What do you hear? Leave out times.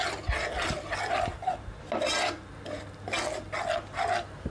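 Spoon scraping and stirring gram flour into melted ghee in a non-stick pan, in repeated short strokes.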